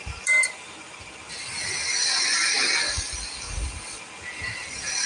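Wood lathe turning a small spindle while a skew chisel is presented to it: a sharp click about half a second in, then a soft hiss of the chisel cutting the wood that swells and fades over a second or two.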